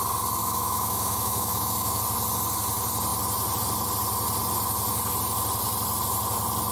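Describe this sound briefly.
Airbrush spraying: a steady, unbroken hiss with a low hum underneath.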